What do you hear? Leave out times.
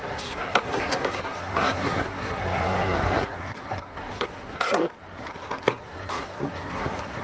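Irregular knocking and scraping.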